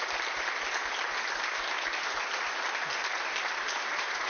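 Audience applauding after a talk, a dense and even stream of many people's claps that holds steady throughout.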